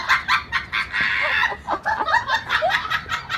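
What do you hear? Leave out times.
Laughter in quick, choppy cackling bursts, repeated without a break.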